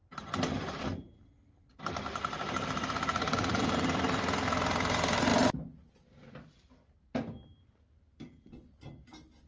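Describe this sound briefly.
Cordless angle grinder cutting through steel tube: a steady loud run with a whine, a sudden stop, a short burst.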